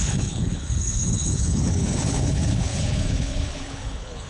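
Quadcopter's electric motors and propellers whining high, the pitch dipping about two seconds in and the sound fading as it climbs away, with wind buffeting the microphone.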